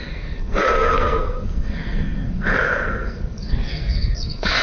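A pregnant woman breathing heavily: three long gasping breaths about two seconds apart, from the discomfort of a stitch in her belly.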